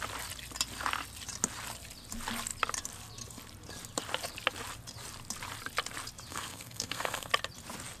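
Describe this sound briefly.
A hand kneading a wet chopped stuffing mixture in a stainless steel bowl, a dense run of crackling and clicking.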